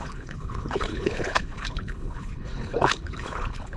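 Lake water splashing and dripping in short, irregular splashes, with a larger splash just after the start and another about three seconds in.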